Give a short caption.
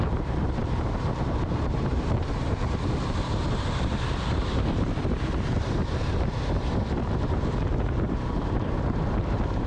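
Steady wind rush buffeting the microphone of a camera on a Motolux MTX 125 motorcycle riding at speed on a wet road in rain, with the hiss of tyres and spray mixed in.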